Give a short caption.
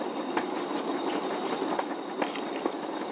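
Steel wheels rolling along old jointed railway track: a steady rattling rumble with sharp clicks as the wheels cross rail joints, and a thin steady high whine throughout.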